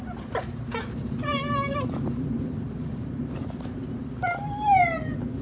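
Siberian husky puppy whining in three high-pitched calls, the last and loudest rising then falling. She is whining for a football stuck out of reach above her.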